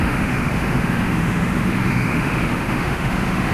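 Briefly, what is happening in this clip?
Steady low background rumble with a faint hum, with no distinct knocks or clicks.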